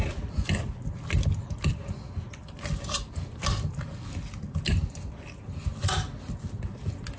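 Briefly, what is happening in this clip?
A fork mashing boiled potatoes with butter and cream into a chunky mash, clinking and knocking irregularly against the cookware with soft low thuds.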